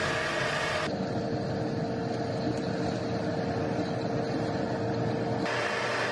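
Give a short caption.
Shop vacuum running and sucking up broken tile and drywall debris, a steady whooshing whine with a low hum.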